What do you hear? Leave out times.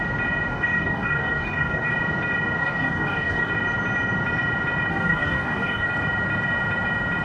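Grade-crossing warning bell ringing steadily while a train rumbles past.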